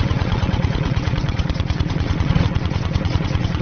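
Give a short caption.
Miniature diesel engine being hand-cranked with a fast clatter.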